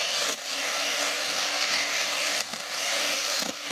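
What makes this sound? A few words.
jackhammer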